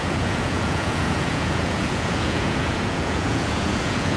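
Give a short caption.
Steady, unbroken rushing noise with a low rumble beneath it, holding the same level throughout.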